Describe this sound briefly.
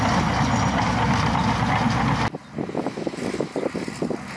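Shantui DH17C2 bulldozer's diesel engine running loud and steady.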